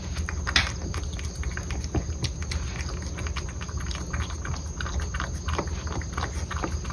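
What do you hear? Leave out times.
A cat licking and chewing Churu treat paste from a bowl: faint, irregular wet clicks throughout.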